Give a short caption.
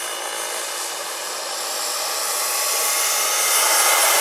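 Turbine-powered scale model AS-332 Super Puma helicopter (about 1/8 scale, 2 m rotor) in flight.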